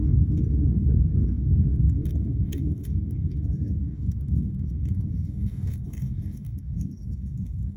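A steady low rumble that slowly fades, with scattered small sharp clicks over it.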